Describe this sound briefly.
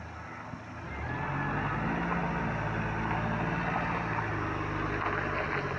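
Mahindra XUV500 diesel engine pulling the SUV up a rocky dirt slope in first gear without much throttle.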